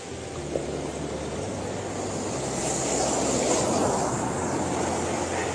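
Sea surf breaking on a sandy beach: a steady rushing that swells into a loud wave wash about two and a half seconds in and slowly eases off.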